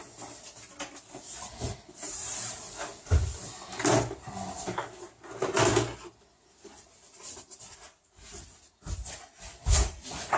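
The metal top cover of a Sony VAIO VGX-XL desktop case being slid back and lifted off: a scraping slide, then a sharp knock about four seconds in, another near six seconds, and a few softer knocks toward the end.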